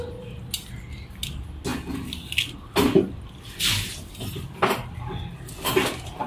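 Metal tongs working leafy vegetables down into a clay pot of boiling soup: irregular clicks and knocks of the tongs against the pot, with liquid splashing and dripping.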